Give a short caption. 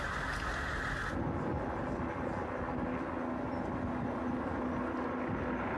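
Street sound of military Humvee engines running and tyres on wet pavement, with a steady low engine hum.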